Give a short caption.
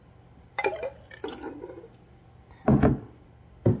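Kitchen handling sounds: a glass measuring cup of orange juice knocking and clinking.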